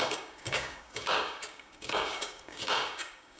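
Kitchen knife chopping a red pepper on a chopping board: about six separate cuts, each a sharp knock of the blade through the flesh onto the board, spaced roughly half a second to a second apart.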